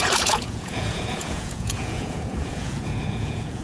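A small striped bass splashing and thrashing in shallow water as it is lifted out by hand, loud for about half a second. After that, only a low steady hiss of water and wind.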